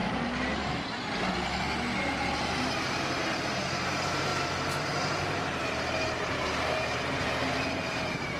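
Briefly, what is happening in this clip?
Caterpillar 966H wheel loader's diesel engine running steadily under load as the machine drives and pushes demolition rubble.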